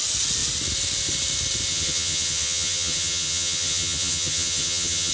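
Makita cordless drill running at steady full speed, its bit boring through a clamped metal plate. The motor spins up right at the start and then holds a steady high whine over the rough noise of the bit cutting.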